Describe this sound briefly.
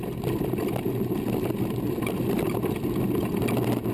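Tyres of a custom-built off-road running wheelchair rolling over a dirt and gravel forest road.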